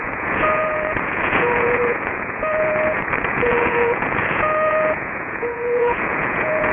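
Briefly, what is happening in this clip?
HAARP transmitter signal received on shortwave AM tuners at 2.8 and 3.3 MHz.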